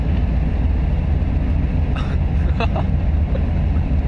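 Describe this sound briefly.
Steady low rumble of an idling off-road vehicle engine.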